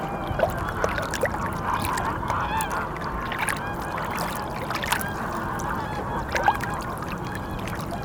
Wavelets on the Louvain-La-Neuve lake. Just near, people tan because it's a very hot day.
Ottignies-Louvain-la-Neuve, Belgium, 10 July, 16:10